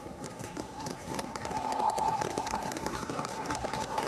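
Voices of people in an outdoor crowd, with one high, drawn-out, wavering call about halfway through, over a scatter of short clicks.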